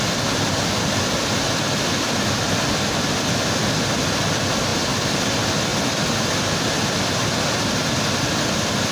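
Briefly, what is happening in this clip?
Burney Falls, a tall waterfall pouring in several streams into its plunge pool, makes a steady, unbroken rush of falling water.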